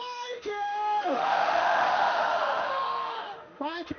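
A few drawn-out shouts, then a large crowd cheering and yelling loudly for about two seconds before fading. This is the audience voting by noise for a rapper at the close of a freestyle battle.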